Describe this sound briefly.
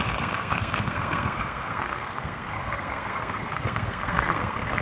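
Motorcycle running while being ridden, a steady engine rumble under continuous road and wind noise.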